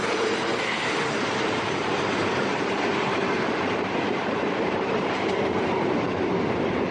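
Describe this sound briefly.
Container freight train's wagons rolling past at speed: a steady rumble and clatter of steel wheels on the rails.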